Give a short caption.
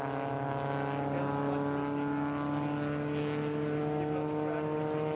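Race car engines running hard on the circuit, several steady engine notes held together with a pitch that slowly rises.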